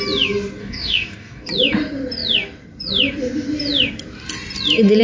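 Birds calling: one repeats a short, high whistle that falls in pitch, about every two-thirds of a second, over lower pitched calls.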